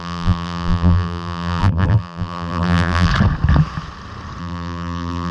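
Ocean waves breaking against jetty rocks: several sharp splashes, then a loud crash of spray about two and a half seconds in, settling into a steady wash of water.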